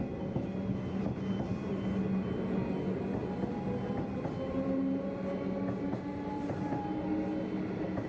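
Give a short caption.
Comeng electric multiple unit pulling out of the platform, its traction motors whining in several slowly rising tones as it gathers speed over a steady low hum and wheel-on-rail rumble.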